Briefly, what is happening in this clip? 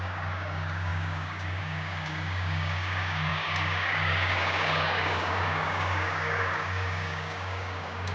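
Small waves of the sea washing onto a sandy beach.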